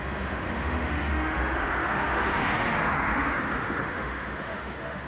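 A car passing along the street: its tyre and engine noise swells to a peak about two and a half seconds in, then fades away.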